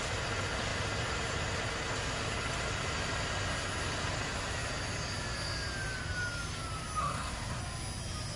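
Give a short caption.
Comec ACF200 head surfacing machine running, its cutter head and brush sweeping across a cylinder head deck as the table feeds, a steady mechanical whir.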